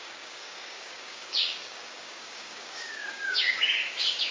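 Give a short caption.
Songbirds chirping.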